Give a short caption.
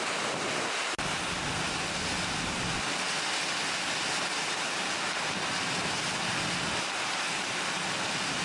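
Hurricane wind and heavy rain rushing steadily.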